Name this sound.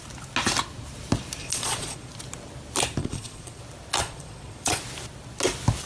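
slime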